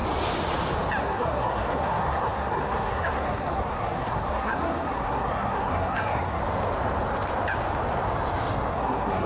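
European robin giving short, sharp calls, about six in all, one every second or so, over a steady background hiss.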